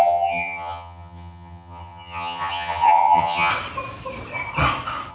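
Young pitbull puppies giving short whines and yelps, several separate cries with the loudest about three seconds in.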